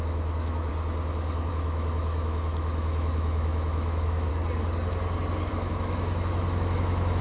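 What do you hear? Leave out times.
DR1AM diesel multiple unit's engine running with a deep steady drone, together with train and rail noise.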